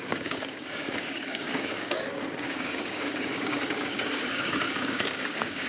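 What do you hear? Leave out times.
Mountain bike rolling fast down a dry dirt singletrack: steady tyre and wind noise, with a few light clicks and rattles from the bike.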